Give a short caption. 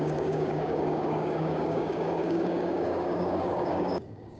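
5-inch gauge railbus running on the track, its motor rising steadily in pitch as it gathers speed.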